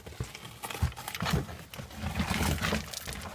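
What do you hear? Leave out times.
A person crawling through a narrow rock mine tunnel: irregular knocks and scrapes of hands, knees and gear against rock and loose gravel.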